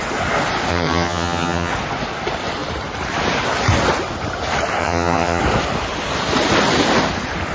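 Small waves washing up and receding on a sandy shore, swelling and ebbing a few times, with wind rumbling on the microphone. A single sharp click about halfway through.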